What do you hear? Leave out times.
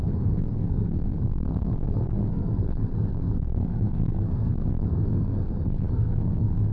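Steady low rumble of road and engine noise heard inside the cabin of a passenger van driving along a highway.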